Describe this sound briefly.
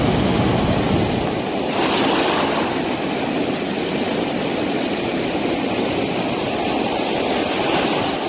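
Sea surf breaking and washing up over a shell-gravel beach.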